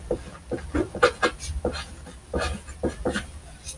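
Pen writing a word on a paper worksheet: faint, short strokes one after another, with a brief pause about halfway through.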